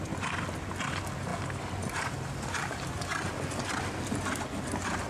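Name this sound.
horse hooves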